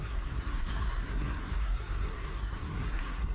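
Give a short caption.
Wind buffeting the microphone of a boom-mounted camera with a steady low rumble, over the hiss and splash of sea water rushing past a windsurf board under sail.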